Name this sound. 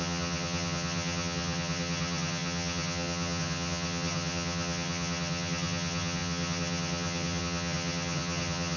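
motor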